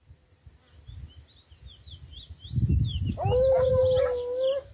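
A hunting dog baying in the distance in one long, steady, drawn-out howl about three seconds in: a hound giving tongue while working the cover for a paca. Short high chirps repeat rapidly through the second half, over a low rumble.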